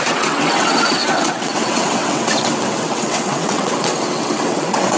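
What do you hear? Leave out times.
Miniature ride-on railway carriages running along the track, heard from on board: a steady clatter with irregular sharp clicks from the wheels on the rails.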